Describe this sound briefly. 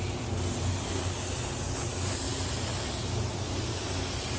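Gravity-feed spray gun hissing steadily as it lays down a coat of black paint, with a low steady hum underneath.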